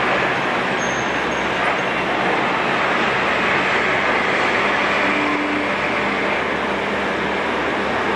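Steady, unbroken noise of heavy city traffic on an elevated expressway and the busy streets below: an even wash of engines and tyres, with a short low tone about halfway through.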